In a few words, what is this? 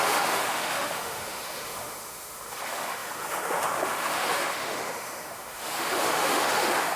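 ocean waves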